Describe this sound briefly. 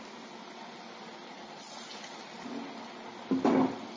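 Hot oil sizzling and bubbling steadily as garelu, lentil-dough fritters, deep-fry in a steel kadai.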